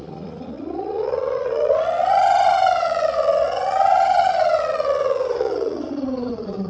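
A woman's lip trill, lips buzzing on one breath, sliding in one smooth pitch glide up about two octaves, wavering at the top, then sliding back down: a siren-style vocal warm-up.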